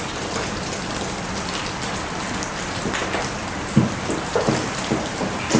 Fraissinet-de-Fourques, France - Endless rain
In a time of rain don't stop, I seek a refuge in the first barn I find. A puny dog is wandering.